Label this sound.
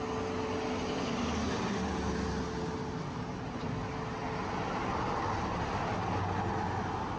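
traffic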